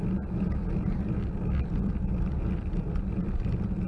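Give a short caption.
Steady low rumble of wind and road vibration on a bicycle-mounted camera's microphone as the bike climbs slowly, at about 9 mph, on tarmac.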